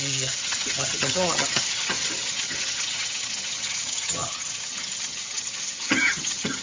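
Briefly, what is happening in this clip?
Chicken pieces frying on a cast-iron griddle pan over a gas flame: a steady sizzling hiss, with a few sharp clicks.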